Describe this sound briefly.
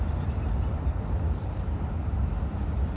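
Steady outdoor ambience, mostly an even low rumble, with faint short high chirps scattered through it.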